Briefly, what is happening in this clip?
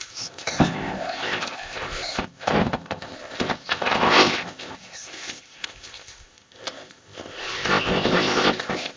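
Element Enduro Trail Walker RC crawler's small electric motor and gears whining in irregular short bursts as it drives over dirt and rock, with crunching of dry leaves.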